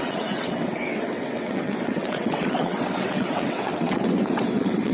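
Spinning reel being cranked to bring a hooked fish in to the rocks, against a steady wash of water. A short high rasp comes at the start and another near the middle.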